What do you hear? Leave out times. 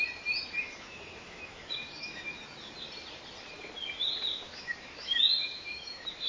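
Birdsong.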